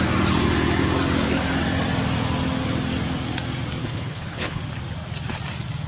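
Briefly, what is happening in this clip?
A motor vehicle engine running steadily, a low hum with a faint high steady tone above it and a few soft clicks.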